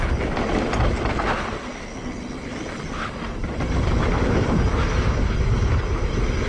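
Wind rushing over the camera microphone and tyres rolling and crunching on a dry dirt trail as an electric mountain bike rides downhill, with the bike rattling over bumps. The rush eases for a moment about one and a half seconds in, then picks up again.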